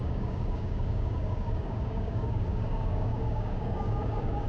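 A metro train running at speed through a tunnel, heard from inside the car: a steady low rumble with a faint high whine that rises slightly near the end.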